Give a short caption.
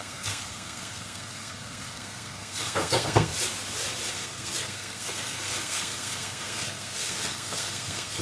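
Steady sizzling hiss of hamburger patties frying in a pan. A few sharp clicks or pops are scattered through it.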